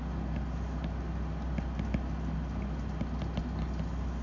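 Light, irregular ticks of a stylus tapping on a tablet's glass screen during handwriting, over a steady low hum.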